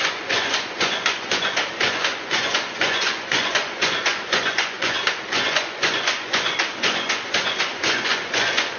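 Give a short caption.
Saurer power loom weaving: a fast, steady clatter of evenly repeated strikes.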